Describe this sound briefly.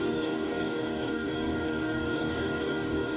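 Steady cabin noise inside a Boeing 737-800 in flight: the drone of its CFM56-7B turbofan engines and the airflow, with several held steady tones over a constant rush.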